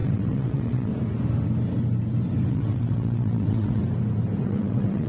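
Motorcycle engine running steadily at low speed, a low drone with no sharp changes.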